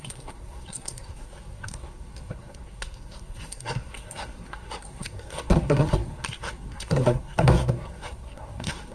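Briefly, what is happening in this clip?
Close-up chewing and wet mouth sounds of someone eating rice and curry by hand, with fingers squishing and scraping rice across a steel plate. Short crackling clicks run throughout.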